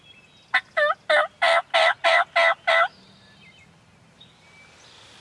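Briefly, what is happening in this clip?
Turkey calling: five runs of loud, evenly spaced repeated notes.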